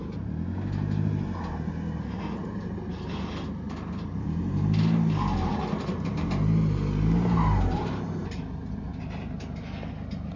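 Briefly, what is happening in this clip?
Chevy Colorado's diesel engine towing an empty car-hauler trailer up rocky ground, revving up and easing off in three surges. Crunching and clicking from the tires and trailer run throughout.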